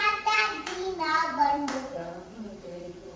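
A small girl singing a devotional prayer chant in a high, drawn-out voice, clapping her hands twice in time, about a second apart.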